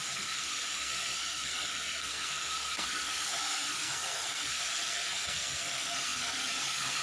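Chicken pieces frying in hot oil in a pan, a steady sizzle, seared only until the colour changes. Two light clicks, about two and a half seconds in and near the end.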